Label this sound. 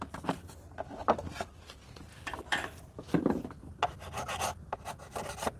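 cordless drill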